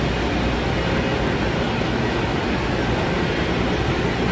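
Steady hum and rushing noise of a high-speed railway platform, with high-speed trains standing idle at it.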